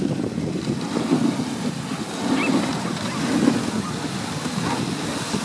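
Dog sled gliding over glacier snow: a steady rushing hiss from the runners, with wind buffeting the microphone.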